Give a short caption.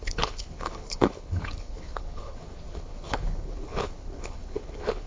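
Close-miked chewing of soft, powdery ice coated in matcha powder: a dense, irregular run of crisp crunches and crackles as the ice is bitten and chewed.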